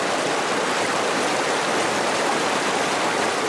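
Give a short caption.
Fast stream rushing over rocks and small cascades in whitewater rapids, a steady, unbroken rush of water.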